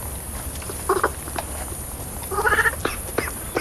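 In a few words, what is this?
monkey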